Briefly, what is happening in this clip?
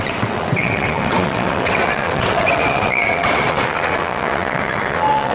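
Badminton doubles play in a large hall: sharp racket strikes on the shuttlecock and short squeaks of court shoes, over a steady hubbub of voices and play from neighbouring courts.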